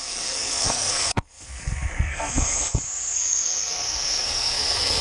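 Cold water spraying down from a pool's overhead shower feature, a steady hiss, with two sharp knocks about one and a half and three seconds in.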